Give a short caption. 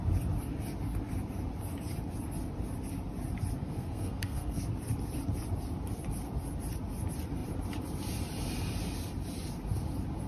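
A plastic face-massage roller with spiky wheels rolled over a cat's head and ears, making a steady soft scratchy rubbing through the fur.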